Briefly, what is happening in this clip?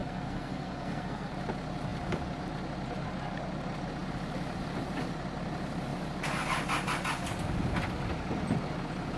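A bus's diesel engine idling with a steady low hum.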